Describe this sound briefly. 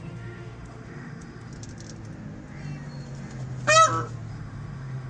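Indian peafowl calling: two short, loud calls.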